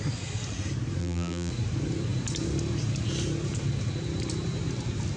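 A motor vehicle engine running steadily, a low rumble throughout, with a few faint sharp clicks over it.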